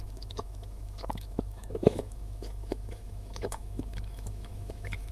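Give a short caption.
Close-miked chewing of bakso meatballs and noodles: wet mouth sounds, smacks and bites, with scattered sharp clicks, a few of them louder.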